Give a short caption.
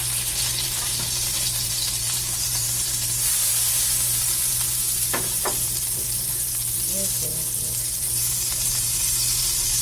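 Butter and pancake batter sizzling in a hot nonstick frying pan.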